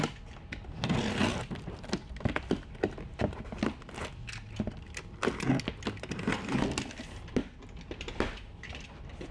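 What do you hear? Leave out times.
Unpacking a cardboard box of plastic-wrapped arrow shafts: plastic sleeves crinkling and rustling, with many irregular knocks and clicks as the packs of shafts are pulled out and handled.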